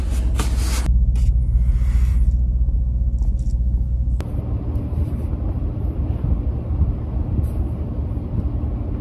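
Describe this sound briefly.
Rustling and rubbing of a blanket being folded and a paper towel wiping condensation off a car's side window, over a steady low rumble.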